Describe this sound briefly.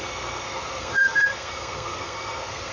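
Amazon parrot vocalizing.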